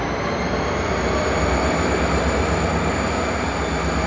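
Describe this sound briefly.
Ex-BN EMD SD40-2 diesel freight locomotives and their train passing close by.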